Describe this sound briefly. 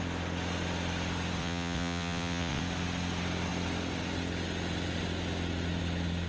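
Pitts Special biplane's piston engine and propeller running steadily at high power in flight, heard from inside the cockpit as a loud, even drone.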